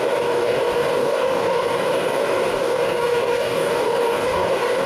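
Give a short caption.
ERO 6175XV grape harvester running, a loud even machine noise with a steady whine.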